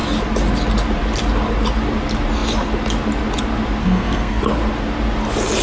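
Close-miked chewing of braised pork belly, with small wet mouth clicks scattered throughout, and a crackly bite into a thick slice near the end.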